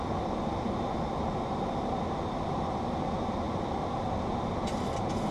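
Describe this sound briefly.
Steady rushing noise of airflow and engines heard inside the cockpit of a Boeing 737-800 in flight.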